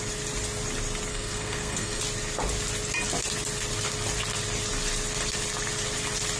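Sliced onions frying in oil in a kadai with a steady sizzle, while a wooden spatula stirs them and knocks against the pan a few times, sharpest about three seconds in.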